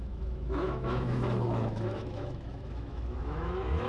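Drift car's engine revving: it climbs in pitch about a second in, holds steady, then climbs again near the end.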